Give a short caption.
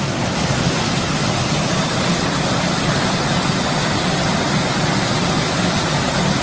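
Muddy floodwater from heavy rain rushing and cascading over boulders in a rocky wadi, a steady unbroken rushing noise.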